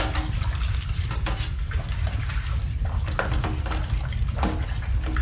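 Soapy dishwater being sloshed and splashed in irregular bursts, with drips, over a steady low rumble.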